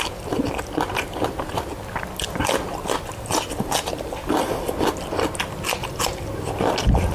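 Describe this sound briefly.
Close-miked crunching bites and chewing of raw vegetables, a rapid run of sharp crackling crunches.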